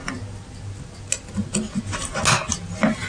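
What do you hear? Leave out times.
Irregularly spaced small metallic clicks and taps of watchmaker's hand tools against the parts of a clock movement during servicing.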